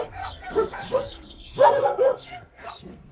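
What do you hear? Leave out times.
A flock of small birds chirping, with dogs barking in repeated bursts.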